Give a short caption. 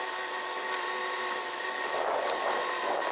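A steady, drill-like whine made of several held tones, cutting in and out abruptly.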